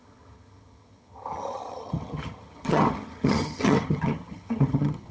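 Hurried footsteps and handling on a hard floor: scuffing, then a string of loud, uneven knocks and thuds about half a second apart, the loudest about three seconds in, as someone moves quickly through a doorway.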